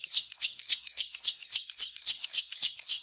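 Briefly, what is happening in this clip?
Bar-winged prinia (ciblek) calling in breeding condition.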